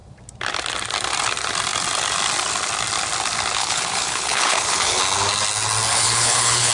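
An electric random orbital sander switched on about half a second in and running steadily, with a brief louder surge about four and a half seconds in.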